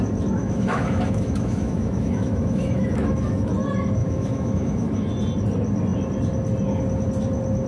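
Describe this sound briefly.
A steady high-pitched insect-like trill over a low steady hum, with a few sharp clicks.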